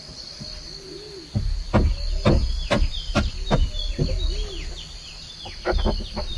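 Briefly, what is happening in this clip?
Steady high-pitched drone of forest insects, crickets or similar, overlaid by bursts of sharp knocks and thumps.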